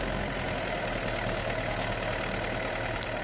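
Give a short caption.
Forestry forwarder's diesel engine running steadily while its hydraulic crane swings the grapple.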